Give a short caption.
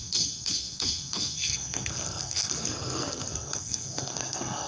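Insects droning steadily on one high pitch.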